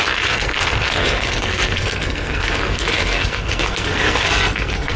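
Plastic accessory bag crinkling and rustling as it is opened and the small pins inside are handled, with scattered small clicks.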